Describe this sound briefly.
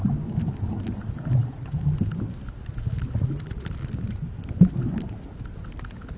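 Muffled underwater sound from a camera held below the surface.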